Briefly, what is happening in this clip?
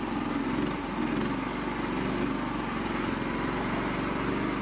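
Mini tractor's small engine running steadily at close range as the tractor drives along, its pitch and loudness staying even throughout.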